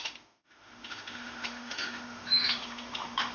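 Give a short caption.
Steel 13 mm wrenches clicking and clinking against a bolt head and nut as an adapter bolt is tightened into an aluminium mount plate.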